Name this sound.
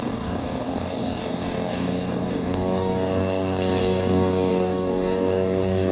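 model airplane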